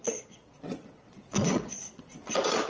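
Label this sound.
scooter kickstart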